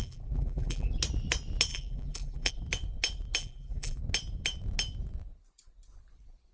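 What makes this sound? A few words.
hammer on anvil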